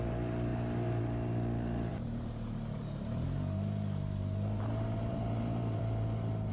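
Outboard motor of an inflatable skiff running under way, with a steady whine above the engine note. The engine note rises about three seconds in as it is throttled up, then holds steady at the higher pitch.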